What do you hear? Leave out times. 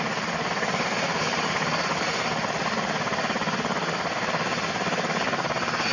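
UH-60JA Black Hawk helicopter running on the ground with its twin turboshaft engines and main rotor turning: a loud, steady rapid rotor chop over a constant high turbine whine.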